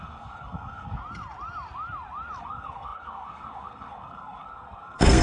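Emergency vehicle siren on a fast yelp, fairly faint, its pitch sweeping up and down about two and a half times a second. It cuts off abruptly near the end, when a much louder wash of noise takes over.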